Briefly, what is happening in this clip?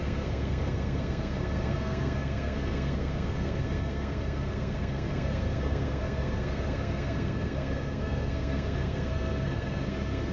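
Helicopter in flight: a steady, loud low rumble of engine and rotor with a few steady whining tones over it.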